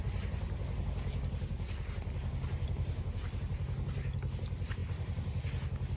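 Footsteps of a person walking, about two a second, over a steady low rumble. Near the end there is one sharper click.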